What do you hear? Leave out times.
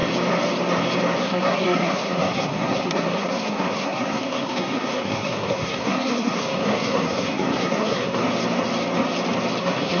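Shovels scraping and scooping through a pile of sand and cement, mixing it by hand, with continuous gritty rasping.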